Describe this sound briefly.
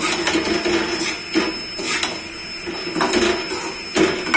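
Long metal spoon scraping and knocking against a metal wok while stirring and roasting semolina in ghee for halwa, with irregular clinks and scrapes.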